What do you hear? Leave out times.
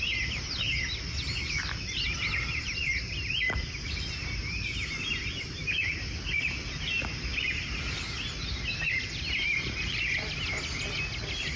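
Dawn birdsong: many short chirps and calls from several birds, over a steady high insect drone.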